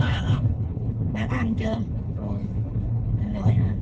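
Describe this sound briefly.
Steady low road rumble inside a moving car's cabin, with people talking over it.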